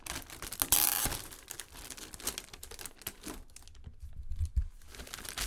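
Thin plastic wrapping crinkling and rustling in irregular handfuls as it is pulled back off an RC truck's body, with a loud crinkle about half a second in.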